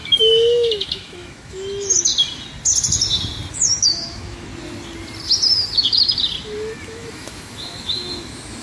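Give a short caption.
Small birds chirping and twittering in short, high-pitched calls throughout, over a low steady rumble.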